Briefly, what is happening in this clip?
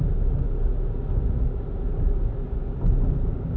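Car driving along a paved road.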